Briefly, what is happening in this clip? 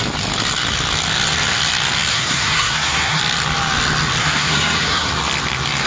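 A field of quad-bike (ATV) engines running together at high revs in a dense, steady drone as the race field pulls away from a mass start.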